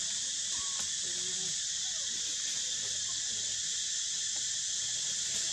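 Steady, high-pitched insect chorus droning without a break from the surrounding forest.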